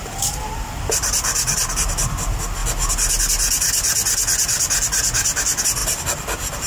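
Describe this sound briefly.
Sharpie permanent marker's felt tip rubbing on paper in quick short strokes while colouring in, a soft scratchy hiss, with a few brief pauses between stretches of strokes.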